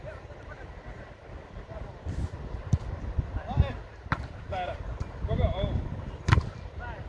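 Football being kicked: a few sharp thuds some seconds apart, among shouts from players across the pitch and low wind rumble on the microphone.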